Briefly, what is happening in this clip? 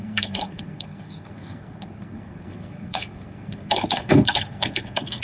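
Typing on a computer keyboard: a few scattered keystrokes.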